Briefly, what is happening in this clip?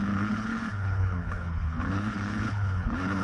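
Kawasaki KDX220 two-stroke single-cylinder dirt bike engine revving up and down as it is ridden along the trail, the pitch rising and falling many times, with rattle and clatter from the bike over the ground.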